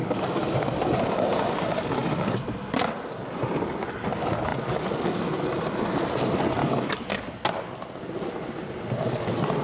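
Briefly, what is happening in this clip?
Skateboard wheels rolling steadily over smooth plaza paving, with about six sharp clacks of the board on the ground at intervals as the skater pops and lands tricks.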